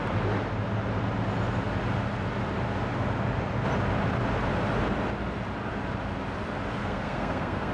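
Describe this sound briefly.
Diesel engine of a Volvo tracked excavator running under load, its pitch shifting as it works, over a constant wash of noise.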